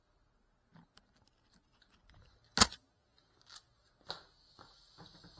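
Scattered faint knocks and rustles, with one sharp, loud click about two and a half seconds in, over a faint steady high hiss.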